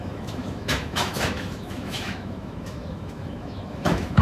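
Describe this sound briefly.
A basketball bouncing on a paved court: a few separate thuds.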